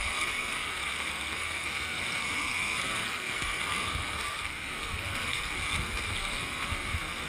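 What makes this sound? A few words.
river rapids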